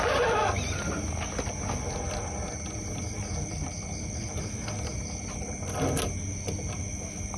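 A small electric RC rock crawler working slowly over rock, its motor and gears running faintly, with a brief louder burst at the start and a short knock about six seconds in.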